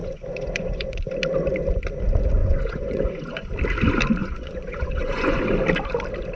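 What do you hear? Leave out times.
Muffled underwater sound picked up by a camera held below the surface in shallow water: water sloshing and gurgling that swells and fades, with scattered sharp clicks.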